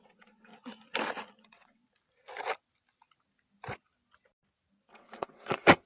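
Palm leaves and cooking gear being handled: separate rustles and crunches, one sharp knock about three and a half seconds in, and a quick run of knocks near the end.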